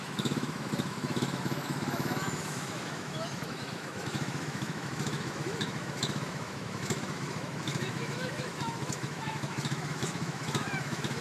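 Street noise: a steady traffic rumble with people talking indistinctly in the background.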